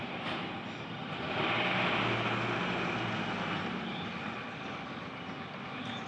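Background traffic noise with a motor vehicle passing, swelling and fading about one and a half seconds in.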